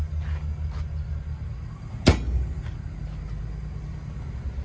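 A steady low rumble, like an engine running, with one sharp click a little under two and a half seconds in.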